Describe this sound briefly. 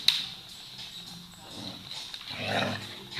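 Two small dogs play-fighting.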